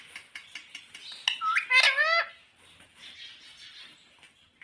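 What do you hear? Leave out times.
Indian ringneck parakeet tapping and pecking its beak on a stainless steel pot lid, a run of quick sharp clicks.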